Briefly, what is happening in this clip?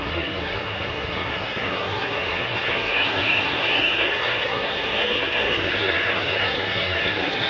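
BAC One-Eleven airliner on final approach, its Rolls-Royce Spey jet engines running with a steady rushing noise and several high whining tones that slowly fall in pitch.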